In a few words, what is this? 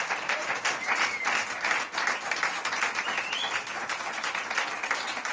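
applause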